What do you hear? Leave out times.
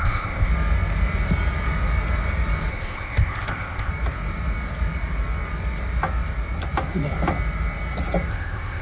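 Steady low hum with a faint whine above it, under scattered small clicks and rustles of a plastic wiring connector and wires being handled.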